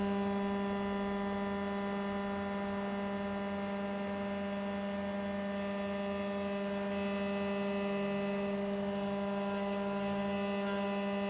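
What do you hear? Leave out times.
HSD ES 721 M electrospindle running on test with a steady whine.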